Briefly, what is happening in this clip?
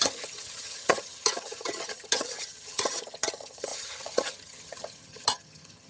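Shallots, garlic, lemongrass and chili sizzling in oil in an aluminium pot, stirred with a metal ladle that scrapes and clicks against the pot many times.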